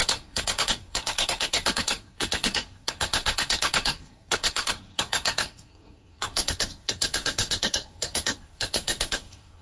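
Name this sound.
ratchet wrench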